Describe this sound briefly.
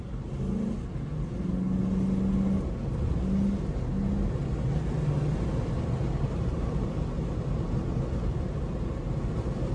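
Chrysler 300 SRT8's Hemi V8 pulling hard under acceleration, heard from inside the cabin.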